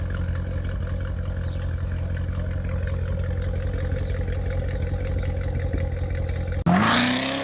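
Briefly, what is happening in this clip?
Car engines from a street at a rally.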